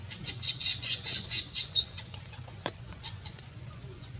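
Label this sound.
monkey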